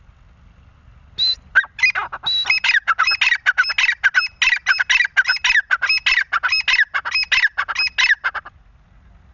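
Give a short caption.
Grey francolin calling.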